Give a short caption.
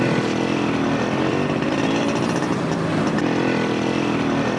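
Yamaha RX100 two-stroke motorcycle engine running hard under throttle, its pitch rising and falling.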